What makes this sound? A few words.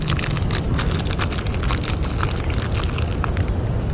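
plastic wrapper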